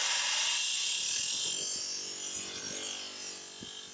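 Bench grinder wire wheel brushing the cut edge of an aluminium plate: a loud, harsh, high-pitched hiss that gradually gets quieter, as the sharp edges are deburred.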